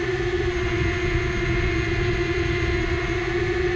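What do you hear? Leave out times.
Drone motors and propellers running in flight.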